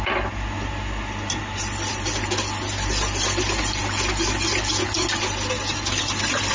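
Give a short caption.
A wire whisk beating sauce in a metal saucepan, a dense rapid clicking and scraping over a low hum.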